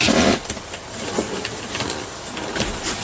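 Handling noises in a truck cab as things are moved and set down: scuffing and rustling with a sharp knock just under half a second in, then fainter rustles and light ticks.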